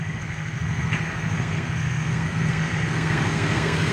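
Steady low hum with a rushing, engine-like rumble that grows slowly louder, and no speech.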